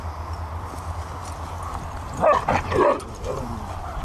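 A husky barking twice, two short barks about half a second apart in the second half, over a steady low rumble.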